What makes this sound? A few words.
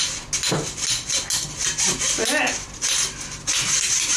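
sieve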